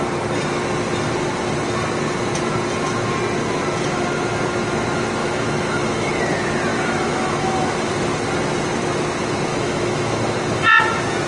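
Train-wash plant's rotating brushes running against an electric commuter train as it creeps through, a steady mechanical whirr with a constant hum. A falling whine is heard about halfway, and a single short, loud horn toot sounds near the end.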